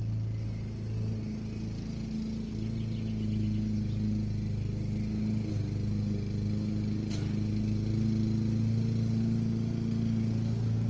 burg/wupper, schlossbergstraße: friedhof - the city, the country & me: cemetery
gardener cutting gras
the city, the country & me: may 6, 2011
Solingen, Germany, 6 May 2011, ~12:00